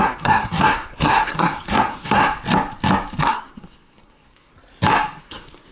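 Kitchen knife chopping shallots on a wooden cutting board, about three quick chops a second with a slight ring on each stroke, stopping a little before three and a half seconds in. One sharp knock follows about four and a half seconds in.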